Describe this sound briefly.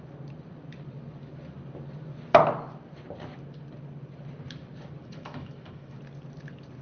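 A wooden spoon stirs thickening rhubarb kisel in a stainless steel pot, making small clicks and scrapes against the pot, over a low steady hum.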